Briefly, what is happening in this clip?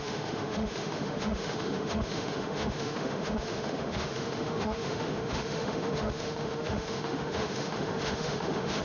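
Paper cup making machine running.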